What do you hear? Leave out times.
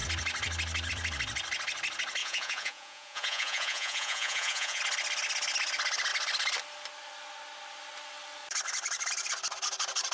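Hacksaw cutting through a small piece of wood, a steady run of rasping back-and-forth strokes with two short pauses.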